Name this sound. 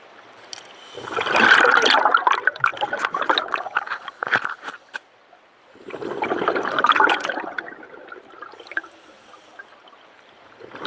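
scuba bubbles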